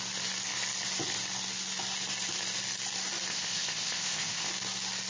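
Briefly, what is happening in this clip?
Leafy greens sizzling in a frying pan, with a utensil now and then scraping and ticking against the pan as they are turned. A steady low hum runs underneath.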